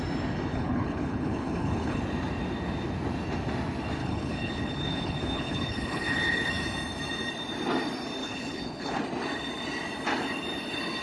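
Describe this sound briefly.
Diesel-hauled freight train rolling past, its steel wheels squealing against the rails in several steady high tones over the rolling noise of the cars.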